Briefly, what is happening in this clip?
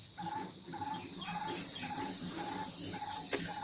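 Steady, high insect chirring.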